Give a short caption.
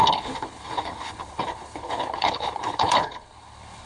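Plastic dash trim around a 2004 Chevrolet Silverado 2500HD's instrument cluster being pulled off by hand: sharp snaps at irregular intervals as its retaining clips pop free, with plastic creaking and rattling between them.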